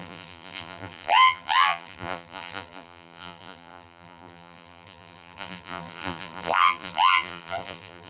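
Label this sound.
dog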